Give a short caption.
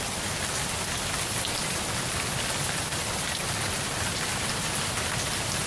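Steady rain falling on a surface, with an occasional sharp single drop tick: a rain track of the kind used to mask layered subliminal affirmations.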